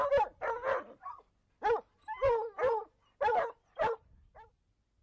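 Hound dog barking at a chain-link fence: a quick run of short barks, two to three a second, with a brief pause about one and a half seconds in. The barking stops about four seconds in.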